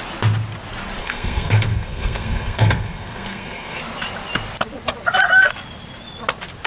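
A blade knocking against a coconut, three hard blows about a second apart, then two sharp chops near the end as a machete cuts into coconut husk. A chicken clucks briefly about five and a half seconds in.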